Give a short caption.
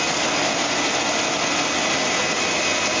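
Bottled-water production line running: the rotary filling and capping machine and bottle conveyors make a steady, loud mechanical noise with a few thin, steady whines in it.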